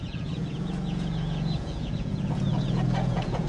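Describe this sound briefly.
Chickens.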